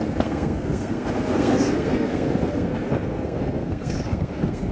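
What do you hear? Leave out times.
Preserved British Rail diesel locomotive working hard under power, heard from an open window of the coach just behind it, with train running noise throughout.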